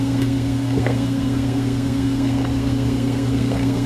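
Steady low hum of a laundry machine running, holding an even pitch, with a few faint small clicks over it.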